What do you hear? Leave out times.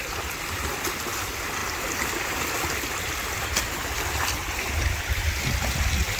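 Small waves washing steadily over a rocky shoreline, with wind buffeting the microphone.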